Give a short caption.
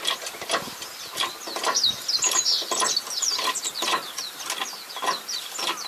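Hand tools clicking and knocking irregularly on the undercarriage of a crawler sprayer whose track has come off, while it is being worked loose for repair.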